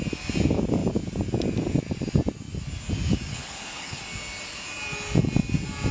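Wind buffeting the microphone in gusts over the rumble of a container freight train running away around a curve. From about four and a half seconds in, a faint steady droning tone with overtones comes in.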